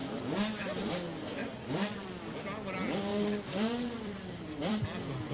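Several youth motocross dirt bikes revving at the starting gate, their engines blipped up and down over and over in overlapping rising and falling pitches.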